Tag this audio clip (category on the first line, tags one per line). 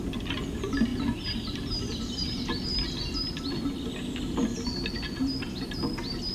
Soundscapes > Nature
artistic-intervention
data-to-sound
modified-soundscape
soundscape
alice-holt-forest
phenological-recording
nature